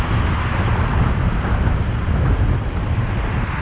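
Steady freeway road noise of a car moving in traffic: a deep low rumble under an even tyre and traffic hiss, with no distinct events.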